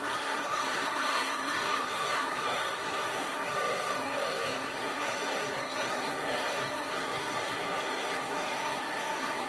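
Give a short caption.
General Gorilla CNC router's spindle running steadily with a high whine, its cone-shaped engraving bit cutting grooves into a wooden board, with the even hiss of the cut under it.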